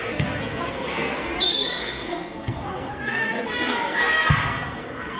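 Volleyball rally in a large gym: a few sharp hits of the ball, short high squeaks of sneakers on the hardwood floor, and voices carrying in the hall.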